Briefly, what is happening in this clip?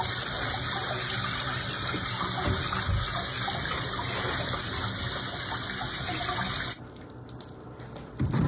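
Tap water running steadily onto broccoli in a plastic colander. After a short quieter break with a single knock, raw shrimp sizzle steadily in hot oil in an electric skillet, with scattered clicks as they are dropped in.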